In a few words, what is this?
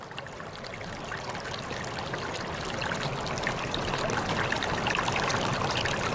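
water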